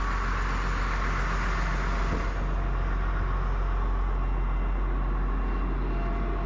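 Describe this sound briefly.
Heavy farm machinery engines idling steadily, a constant low hum.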